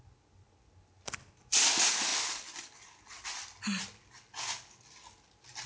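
Thin plastic carrier bag crinkling and rustling in a run of bursts as a cat pushes its head into it and moves about inside, starting a little under two seconds in, the first burst the loudest.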